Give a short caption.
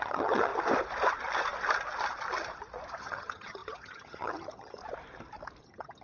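Lake water splashing and trickling out of a metal-detecting scoop as it is lifted and shaken to sift out the find.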